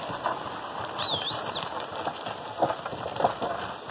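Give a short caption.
Pack mules' hooves knocking irregularly on a rough mountain trail.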